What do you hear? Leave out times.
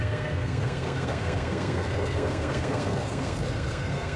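CSX intermodal freight train's double-stack container cars rolling steadily past, a continuous loud rumble and clatter of steel wheels on the rails.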